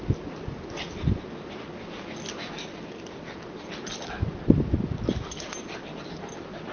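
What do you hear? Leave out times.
Two dogs play-fighting.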